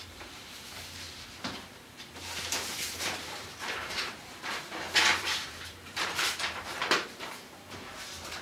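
Loose sheets of paper rustling as they are handled, shuffled and turned over, in a string of irregular rustles starting a little under two seconds in, with the loudest ones about five and seven seconds in.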